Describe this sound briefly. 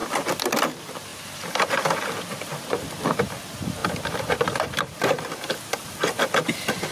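Thin clear plastic bottle crinkling and clicking as hands press and fit its cut funnel end into the bottle body.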